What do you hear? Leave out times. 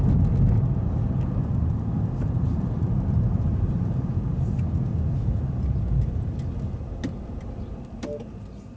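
Car engine and tyre noise heard from inside the car as it is driven along a road.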